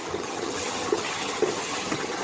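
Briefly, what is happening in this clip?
Spatula stirring and scraping thick banana halwa around a nonstick pan.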